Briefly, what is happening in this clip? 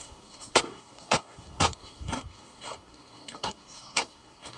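A hand hoe chopping and scraping into dry soil.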